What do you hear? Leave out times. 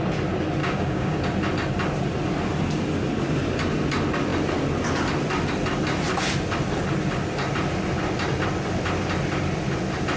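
1975 KONE inclined traction elevator.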